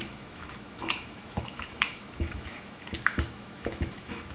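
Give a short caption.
Wooden pestle mashing avocado in a wooden mortar.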